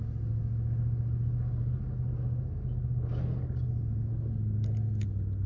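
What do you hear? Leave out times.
A motor idling steadily with a low, even hum.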